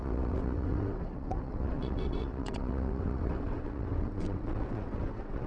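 Bajaj Pulsar 220F's single-cylinder engine running steadily under way, its note rising and falling a little with the throttle, over road and traffic noise. A few brief sharp clicks come about one and a half to two and a half seconds in.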